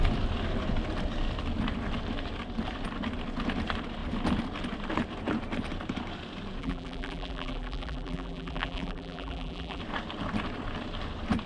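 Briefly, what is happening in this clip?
E-mountain bike riding over rough ground: continuous crunching and rattling from the tyres and bike, with wind rumble on the microphone.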